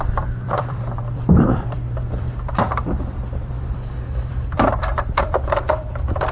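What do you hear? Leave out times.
Close handling noise: scattered clicks, knocks and rustles of objects and plastic being moved about.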